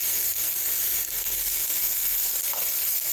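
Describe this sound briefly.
Sliced shallots, curry leaves and green chillies sizzling steadily in hot oil in a metal pot, with ginger-garlic paste just added on top. A few sharp little clicks sound now and then through the sizzle.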